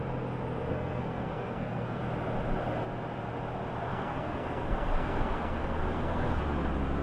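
Heavy truck's diesel engine labouring at full power up a steep hairpin bend: a steady low drone that deepens and gets louder about four and a half seconds in as the load comes on.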